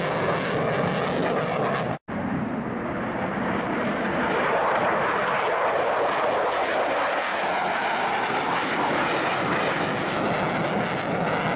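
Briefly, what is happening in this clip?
Loud, continuous jet noise from a JASDF F-15 fighter's twin turbofan engines as it flies display manoeuvres overhead.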